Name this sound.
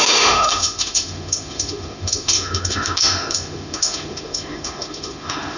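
spoon and wok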